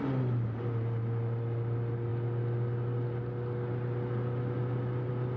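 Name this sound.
car engine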